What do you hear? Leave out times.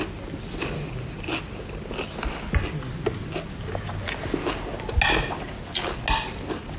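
A person chewing and crunching mouthfuls of food wrapped in fresh lettuce leaves, with irregular small crunches and wet mouth sounds close to the microphone.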